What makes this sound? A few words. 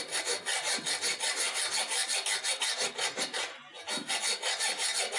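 hacksaw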